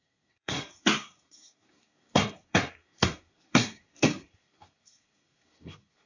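Pillows and bedding being slapped and patted by hand to fluff them: two sharp thumps about half a second in, then five more at about two a second, and a few softer ones near the end.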